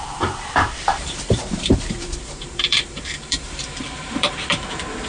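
Irregular light clicks and knocks of a wheel being pushed and snapped onto a rollator's frame.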